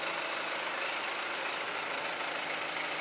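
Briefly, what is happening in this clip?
Forklift engine running steadily.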